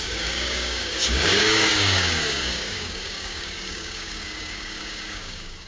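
Toyota Corolla engine idling, then revving up and back down twice as the car is brought down off its stands, with a heavy thump about a second in.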